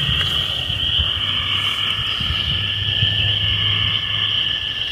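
Crickets singing in a steady, continuous high-pitched chorus, with a faint low hum underneath.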